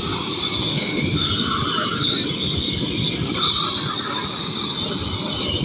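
Gas cylinder-fed blowtorch burning with a steady rushing noise as its flame heats the back of a modified-bitumen waterproofing membrane, melting the bitumen so the sheet sticks to the wall.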